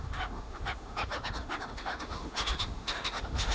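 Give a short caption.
Gulls calling.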